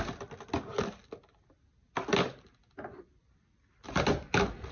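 Makeup foundation bottles and tubes being set down into a cardboard box, knocking against the box and each other in a run of short clicks and knocks, loudest about two seconds in and twice near the end.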